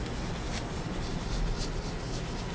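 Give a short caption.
Blender brush stroking over a wet oil-painted canvas: faint, irregular, scratchy brush strokes over a steady low hum.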